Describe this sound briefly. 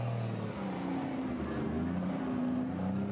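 Modified off-road 4x4 engines revving hard and repeatedly, the pitch climbing and dropping with each burst of throttle as the vehicles labour through deep mud.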